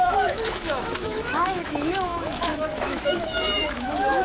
Khoroo, Ulaanbaatar, Mongolei - pedestrian road
there are beyond the loud streets roads that are only used by pedestrians, mostly through resident areas
Border Ulan Bator - Töv, Монгол улс